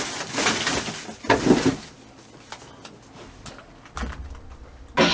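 Rustling and handling noises with small clicks as a bowl of rice is readied, then a microwave oven starts running with a low hum about four seconds in, followed by a short clatter.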